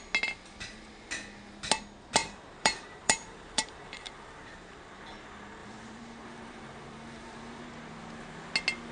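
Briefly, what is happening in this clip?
Blacksmith's hand hammer striking a red-hot mild steel bar on an anvil: light cleanup blows in runs of several strikes, each with a short metallic ring.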